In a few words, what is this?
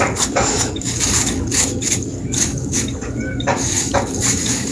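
plastic bag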